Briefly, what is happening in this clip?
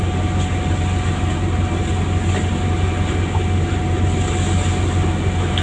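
Fishing boat's engine running steadily: a constant low drone with a few steady higher tones.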